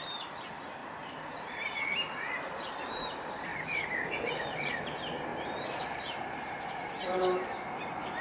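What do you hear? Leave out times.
Wild songbirds chirping and singing over a steady background hiss.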